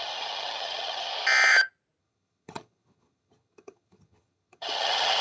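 Midland weather alert radio hissing with NOAA Weather Radio static. About one and a half seconds in comes a short warbling data burst of a SAME end-of-message code, after which the radio's audio cuts to silence with a few faint clicks, and the static hiss returns near the end.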